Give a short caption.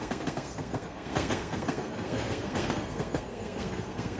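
Siemens-propulsion R160 subway train accelerating away from the platform.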